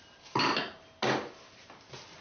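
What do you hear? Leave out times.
Objects being set down and shifted on a workbench: a series of knocks and clatters.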